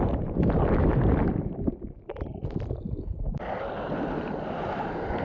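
Shore-break surf churning and water rushing over a camera held in the waves: a loud, choppy low rumble with splashes. A little under three and a half seconds in it turns to a steadier, brighter hiss of rushing water and wind.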